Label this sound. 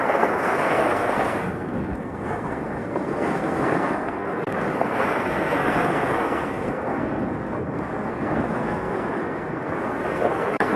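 wind noise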